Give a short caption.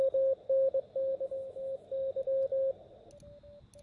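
Morse code (CW) tones from an Elecraft KX2 transceiver tuned to the 40 m band during a contest exchange.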